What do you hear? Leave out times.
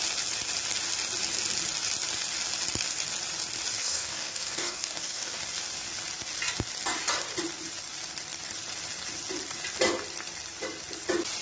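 Fresh fenugreek leaves and coriander sizzling as they are dry-fried without oil in a non-stick pan, the steady hiss slowly fading as the leaves wilt down.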